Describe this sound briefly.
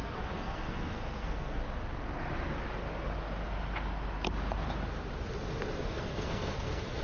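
Busy city road traffic heard from a moving bicycle, with engines running and the wash of passing vehicles.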